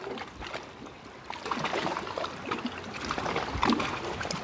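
Plastic LEGO Technic beams and pins being handled and pressed together: a run of small irregular clicks and rattles, busier in the second half.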